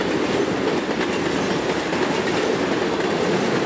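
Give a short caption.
Covered hopper cars of a grain train rolling past, their steel wheels running steadily on the rails.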